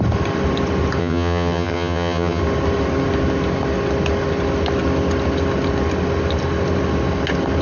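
Eating sounds: a spoon clicking and scraping in a small plastic dessert cup a few times, with quiet chewing, over a steady low hum.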